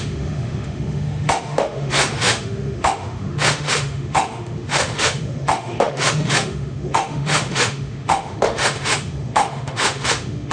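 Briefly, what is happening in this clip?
A Nerf Rival Artemis pump-action foam-ball blaster being pumped and fired over and over.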